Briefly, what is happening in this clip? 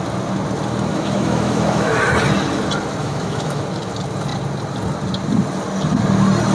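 Sempolan skewers of tapioca-starch dough deep-frying in a pot of hot oil with a steady sizzle.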